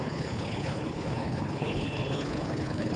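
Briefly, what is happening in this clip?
Motorcycle riding along a road: a steady, loud mix of engine and road noise.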